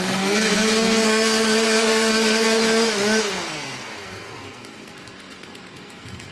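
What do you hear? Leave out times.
Two-stroke STIHL stock-saw chainsaw being warmed up before a timed cut.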